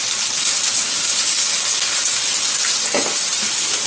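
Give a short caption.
Cod steak sizzling steadily in a hot, oiled grill pan.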